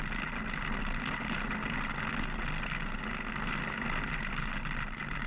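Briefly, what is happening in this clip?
Vintage BMW motorcycle engine running steadily at town speed while riding over cobblestones.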